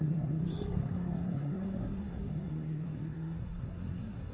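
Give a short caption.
Outdoor street ambience.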